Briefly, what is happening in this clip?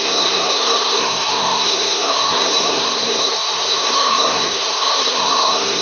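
CNC milling machine spindle running with an end mill cutting an aluminium rod into a taper: a steady machining whine over a constant hiss of coolant spray, at a spindle speed the machinist calls ridiculously low.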